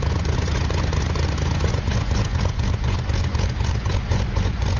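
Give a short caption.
Rolls-Royce Griffon 58 V12 aero engine (36.7 litre) running on its test trailer with the propeller turning: a loud, steady, deep engine note with a fast even firing pulse.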